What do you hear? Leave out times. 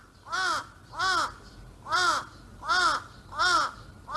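A crow giving its ordinary caw.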